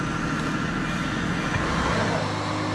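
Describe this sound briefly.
Large engine of heavy offshore construction machinery running steadily with a deep hum.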